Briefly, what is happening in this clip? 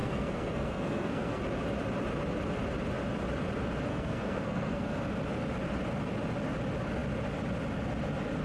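Automatic car wash machine running, heard from inside the car: a steady, loud rush of noise with a constant hum.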